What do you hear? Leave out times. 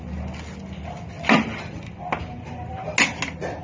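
A dog barking repeatedly in short runs of barks.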